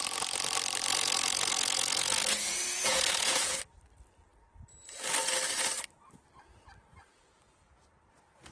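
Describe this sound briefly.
Cordless impact driver driving into a wooden fence post: a few knocks.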